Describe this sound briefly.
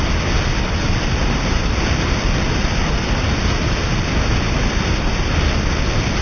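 Harsh noise wall recording: a loud, unchanging wall of dense static, thick rumble and hiss together, with no rhythm or pitch.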